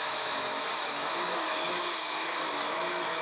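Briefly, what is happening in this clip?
Methanol-fuelled, turbocharged Super Stock pulling tractor running flat out under load, pulling the weight sled.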